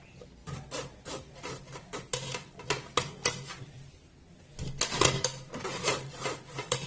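A metal spoon scraping and pressing red beet pulp through a stainless-steel mesh sieve: a run of uneven rasping strokes, with the loudest bunch about five seconds in.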